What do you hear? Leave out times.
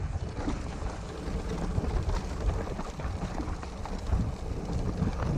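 Wind buffeting an action camera's microphone during a fast hardtail mountain bike descent, in uneven gusts, with the tyres rolling over dirt and rock and short knocks from the bike over bumps.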